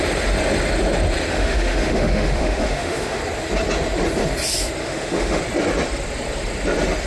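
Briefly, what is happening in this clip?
A long Union Pacific passenger train rolling past.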